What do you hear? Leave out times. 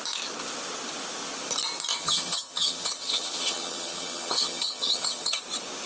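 Metal spoon clinking and scraping against a small ceramic bowl while scooping and spreading garlic sauce, over the steady sizzle of a potato pancake frying in the pan.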